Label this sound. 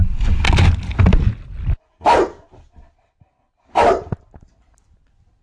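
dog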